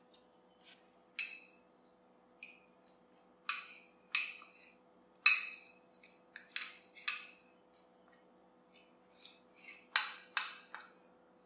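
Kitchen utensil clinking against a ceramic bowl: a string of sharp clinks in irregular bunches, some ringing briefly, with the loudest pair near the end.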